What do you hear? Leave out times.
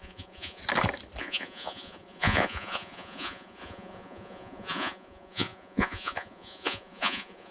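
Irregular knocks and clatters of birch logs being handled and stacked on a woodpile, mixed with the crinkling and rustling of a plastic tarp being pulled over the pile.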